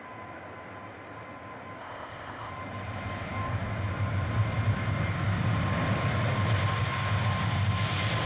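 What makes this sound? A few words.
jet engine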